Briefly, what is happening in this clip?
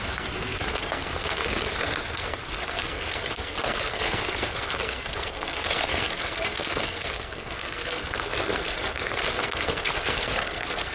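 Bicycle rolling along a rough trail: tyres crunching on the surface and the bike rattling with many small irregular clicks and crackles, over a steady low wind rumble on the microphone.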